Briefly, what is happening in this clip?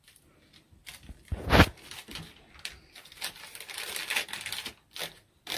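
Plastic foil toy packets being torn open and crinkled by hand, in irregular short rips and rustles.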